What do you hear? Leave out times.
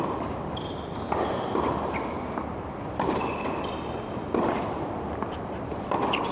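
Tennis balls struck by rackets in a baseline rally in an indoor arena.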